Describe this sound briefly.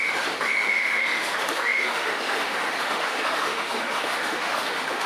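Audience applauding, a dense steady clapping.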